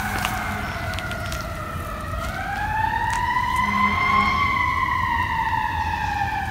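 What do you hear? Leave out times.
Siren wailing, its pitch gliding slowly up and down.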